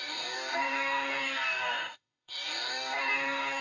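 Cow mooing: two long moos of about two seconds each, each holding a steady pitch and falling away at the end.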